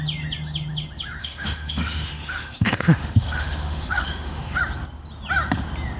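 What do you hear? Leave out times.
Songbirds singing outdoors.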